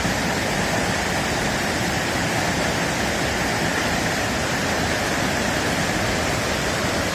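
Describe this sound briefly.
Stream water rushing over rocks and tumbling down small cascades: a steady, even rush with no letup.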